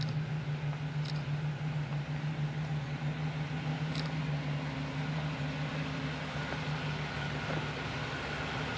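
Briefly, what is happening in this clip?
Jeep Wrangler engine running at low revs as it crawls up a rutted dirt trail.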